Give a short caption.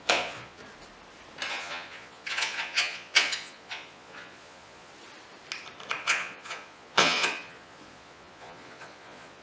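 Scattered clinks, clicks and knocks of metal bolts, washers and wing nuts and plywood parts being handled and tightened by hand on a plywood push block jig. The sounds come irregularly, some in quick clusters.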